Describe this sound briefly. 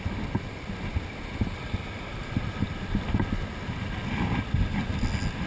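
Shallow mountain torrent running over stones, with wind on the microphone and a few faint clicks and knocks of handling.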